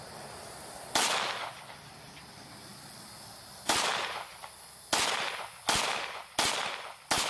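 Handgun fired six times: a single shot, a pause of nearly three seconds, then five more shots in a row, each about a second apart. Each report rings out and fades quickly.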